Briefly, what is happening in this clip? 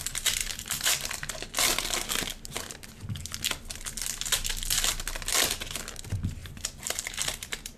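Cellophane wrappers of Prizm basketball cello packs crinkling and tearing as the packs are ripped open.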